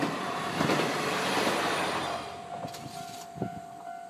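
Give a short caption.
A train crossing a steel railway bridge.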